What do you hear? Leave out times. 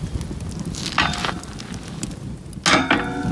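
Steel cooking grate of a campground fire ring clanking against the ring as it is swung on its hinge.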